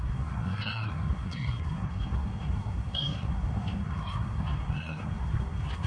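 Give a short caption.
Young kittens, about four weeks old, mewing: several short, high-pitched mews scattered through the first two-thirds. A steady low rumble runs underneath.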